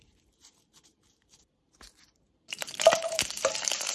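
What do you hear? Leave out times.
Kitchen shellfish preparation: scattered clicks, cracks and knocks of a knife and serrated shears cutting through lobster and crab shell.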